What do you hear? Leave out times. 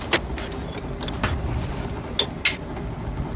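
Scattered light metal clicks and clinks as a hole saw is fitted into the milling machine's drill chuck.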